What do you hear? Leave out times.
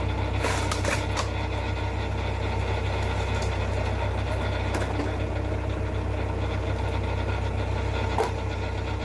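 Vertical hydraulic log splitter and its engine running steadily, a higher hum coming and going as it works.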